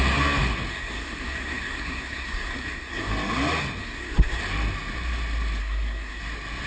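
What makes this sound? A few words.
jet boat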